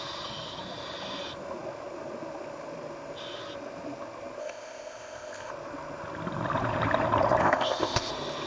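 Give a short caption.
A scuba diver breathing through a regulator underwater.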